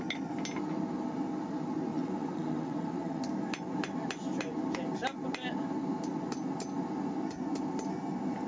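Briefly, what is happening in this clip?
Hand hammer striking hot wrought iron bars on a steel anvil in quick runs of blows, forging shut the gap between two bars laid side by side.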